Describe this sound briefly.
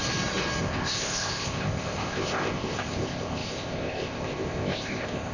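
Covered hopper cars of a freight train rolling past and away: steady rumble and rattle of steel wheels on rail.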